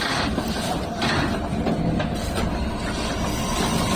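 Running noise of an electric local train heard from just behind the driver's cab: a steady low rumble, with two short sharp bursts of noise in the first second and a half and fainter ones after.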